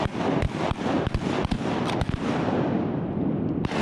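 Shotguns firing in a rapid volley from several guns: about a dozen sharp shots in the first two and a half seconds, then a pause and two more shots near the end.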